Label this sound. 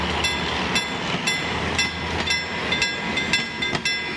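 train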